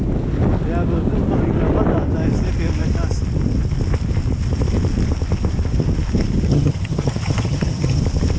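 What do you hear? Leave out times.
Loud wind noise buffeting the microphone of a camera carried on a moving bicycle on a gravel road, a steady low rumble.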